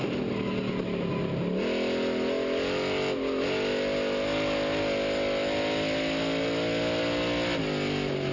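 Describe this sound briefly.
Street stock race car's engine heard from inside the car at racing speed. Its pitch holds high.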